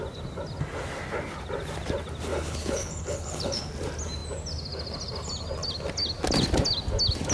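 Songbirds singing with high chirps and trills over a quiet bank. About six and a half seconds in come a few loud knocks and rustles as a carp is handled in a fabric unhooking cradle.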